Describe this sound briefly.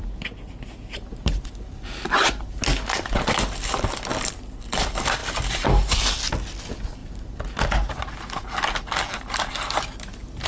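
Trading-card box being opened and its foil card pack torn open by hand: scattered clicks and scrapes of cardboard.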